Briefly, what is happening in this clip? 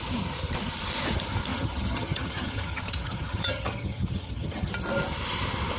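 Cooking sounds.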